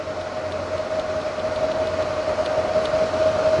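Everlast PowerTIG 210EXT inverter TIG welder switched on and running through its power-up warm-up: its cooling fan rushes steadily under a constant whine.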